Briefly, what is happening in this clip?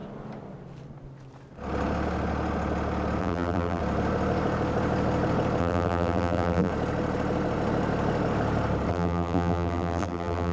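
A vehicle engine running steadily at an even, unchanging pitch.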